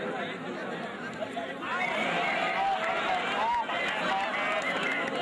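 Large crowd of kabaddi spectators, many voices chattering and shouting at once. It gets louder about one and a half seconds in.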